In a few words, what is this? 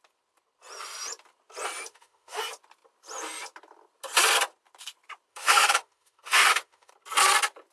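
woodworking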